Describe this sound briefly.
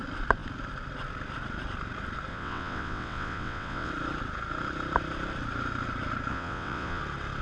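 Enduro dirt bike engine running as the bike is ridden over rough grass, the revs rising and falling with the throttle. Several sharp knocks from the bike over bumps.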